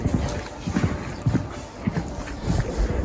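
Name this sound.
footsteps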